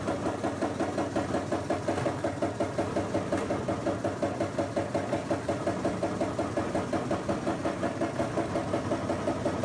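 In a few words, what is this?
sewing machine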